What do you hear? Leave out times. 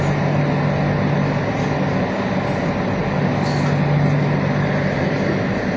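Steady electrical and mechanical hum of a shop's wall-mounted air conditioners.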